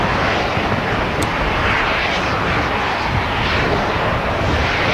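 Molten lava surging and spattering in an active lava lake: a steady rushing noise that swells and eases every second or so.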